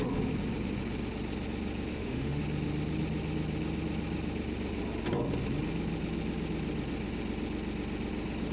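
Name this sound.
backhoe engine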